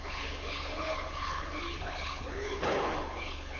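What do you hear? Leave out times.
Ringside audience of many voices, children's among them, shouting and calling out over one another.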